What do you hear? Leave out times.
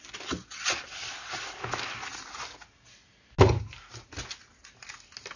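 Paper pages of a thick handmade junk journal being turned and handled: rustling and crinkling in two long stretches.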